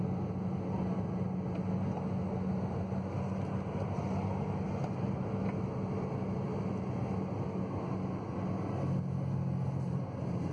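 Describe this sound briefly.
Engine and road noise of a moving road vehicle heard from inside its cabin: a steady low drone with tyre rumble.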